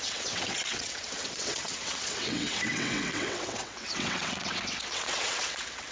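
Silverback mountain gorilla feeding on leafy stems, with crackling and rustling as it strips and chews the leaves. Two low grunts come through, one about two and a half seconds in and one just after four seconds.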